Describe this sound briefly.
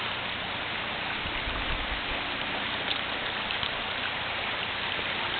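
Steady outdoor hiss.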